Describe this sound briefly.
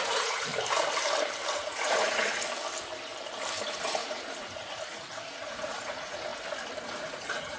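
Water pouring into a truck's radiator.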